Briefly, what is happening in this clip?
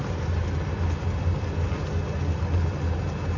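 Giant river prawns sizzling steadily in hot oil and sauce in a frying pan, a continuous crackling hiss over a steady low hum.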